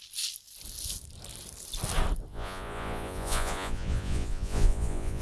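Crackly rustling and rubbing close to the microphone, as in ear-cleaning ASMR, starting about half a second in and growing louder.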